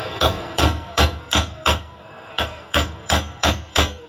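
Hammer blows on metal, about three a second, in a run of five and then a run of seven after a short pause: a bent steel wire being hammered into shape on a bench vise.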